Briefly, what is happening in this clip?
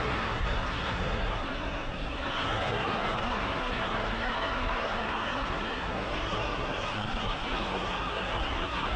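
Small Black Sea waves breaking and washing up a sandy shore in a steady hiss, with wind rumbling on the microphone.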